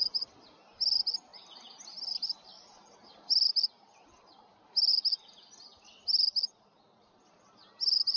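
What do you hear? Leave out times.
Mantenan Padang bird singing.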